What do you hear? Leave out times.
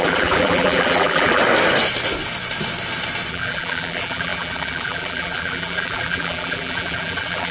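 Battery-powered toy train motors whirring as they run along plastic track.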